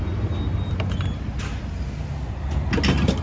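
Steady low engine and road hum of a car, heard from inside the cabin, with a few light clicks and knocks.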